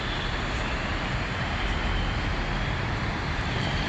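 Steady city traffic rumble: a continuous, even noise weighted to the low end, with no single event standing out.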